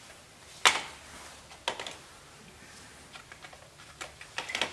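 Small hard plastic parts being handled: one sharp click about a second in, a second click about a second later, then a run of lighter ticks and taps. These come from the adhesive syringe and plastic mixing tray just after dispensing the plastic bonder.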